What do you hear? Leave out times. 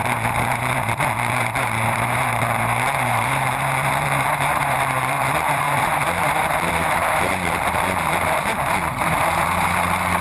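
Race boat's engine running hard at racing speed, close up, over the heavy rush of spray and water thrown up behind the boat.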